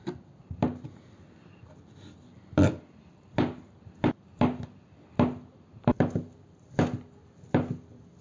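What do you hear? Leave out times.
Kitchen knife cutting boiled potatoes on the work surface, each cut ending in a knock of the blade on the surface.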